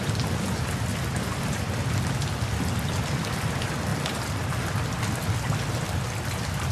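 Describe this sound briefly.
Steady rain falling on wet pavement: an even hiss of rainfall full of small individual drop splashes, with a steady low rumble underneath.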